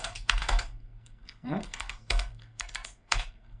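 Typing on a computer keyboard: irregular clusters of sharp key clicks.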